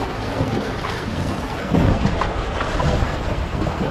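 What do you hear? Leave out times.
Wind rumbling on the microphone over small waves lapping and splashing against shoreline rocks.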